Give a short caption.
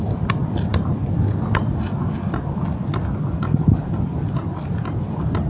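A football being juggled.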